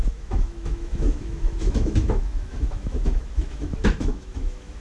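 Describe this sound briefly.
Black plastic laundry basket being handled and lifted overhead, giving a steady low rumble of movement with several sharp knocks and clatters.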